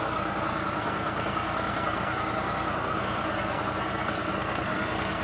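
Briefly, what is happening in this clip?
Massey Ferguson tractor's diesel engine running steadily at a constant speed under load, turning a tube-well pump through its PTO shaft and a wooden pulley.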